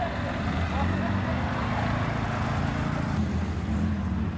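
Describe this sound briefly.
Engines of mud-caked side-by-side UTVs running as they pull away at low speed, their pitch stepping up and down, with crowd voices behind.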